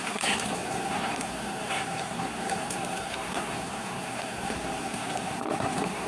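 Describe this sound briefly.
Plastic parts of a Hot Wheels playset clicking and knocking as the tail piece is fitted onto the base.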